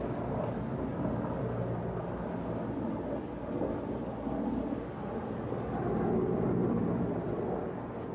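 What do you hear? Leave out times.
Military helicopter flying low.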